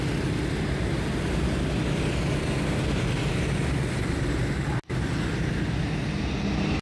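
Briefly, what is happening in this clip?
CASA C295M transport aircraft's twin turboprop engines and propellers droning as it flies low overhead on landing approach, in several short shots joined by abrupt cuts.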